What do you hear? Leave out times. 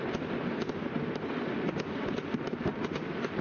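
Fireworks going off without a break.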